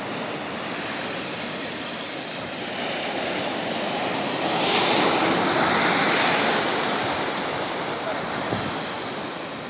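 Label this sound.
ocean surf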